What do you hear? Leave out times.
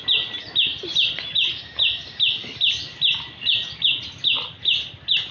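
A bird calling over and over.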